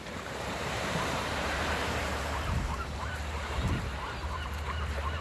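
Small waves breaking and washing up a sandy beach, with a flock of seagulls giving many short cries over the surf from about halfway through. Wind buffets the microphone with a couple of low thumps.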